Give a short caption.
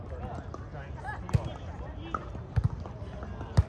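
Volleyball rally on sand.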